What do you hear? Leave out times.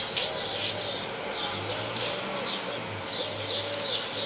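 Small birds chirping in quick repeated notes in the background, with a few sharp clicks.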